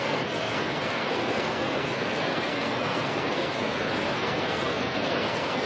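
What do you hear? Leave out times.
Niagara Falls' Horseshoe Falls: a steady, unbroken rush of water plunging into the gorge.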